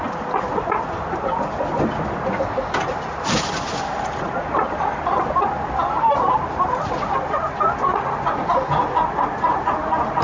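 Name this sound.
chicken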